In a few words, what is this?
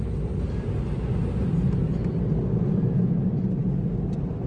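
air dryer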